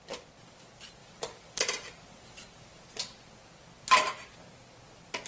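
Irregular sharp clicks and light metallic taps as a fluorescent tube is touched again and again to the rim of an electrophorus's metal pie pan, each contact discharging static electricity that makes the tube flash. There are about eight clicks, and the loudest comes about three and a half seconds in.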